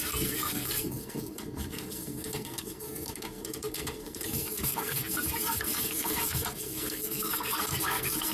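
Water running from a kitchen tap and being poured, with light clinks of glass and utensils.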